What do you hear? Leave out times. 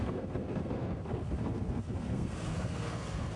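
A steady engine hum with wind buffeting the microphone.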